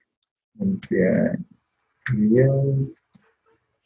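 Mostly a man's voice, two short mumbled phrases, with a few faint computer-keyboard key clicks between them as code is typed.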